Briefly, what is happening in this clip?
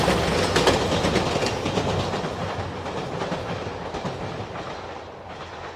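A three-car JR Shikoku 2700 series diesel limited express train passing, its wheels clattering over the rail joints, fading steadily as it pulls away.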